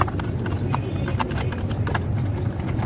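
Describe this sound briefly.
Screwdriver working the small screws and nuts of a toy excavator.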